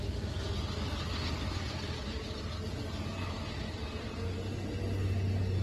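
Amtrak Superliner bilevel passenger cars rolling past at speed: a steady rumble of wheels on the rails, with a low hum that grows louder near the end.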